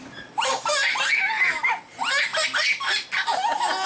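A four-month-old baby laughing in two bursts, the first starting about half a second in, each a quick run of high-pitched laughs.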